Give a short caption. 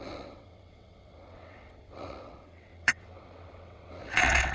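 A crash-injured scooter rider breathing heavily and groaning close to the microphone, in several separate breaths.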